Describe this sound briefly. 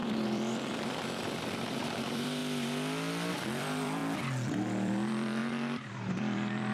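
Stick-shift drag race car engine running hard at high revs, its pitch rising and dropping several times as it accelerates and shifts, with loud rushing noise and a high whistle over it.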